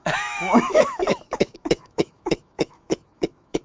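A man's drawn-out vocal exclamation, breaking into a run of short, sharp laughing pulses, about three to four a second.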